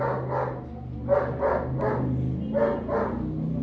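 A dog barking repeatedly in quick runs of two to four barks, over a steady low hum.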